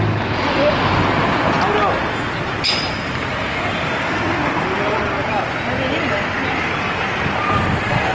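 City street traffic noise with distant voices. A sharp click comes about two and a half seconds in, and a few low thumps come near the end.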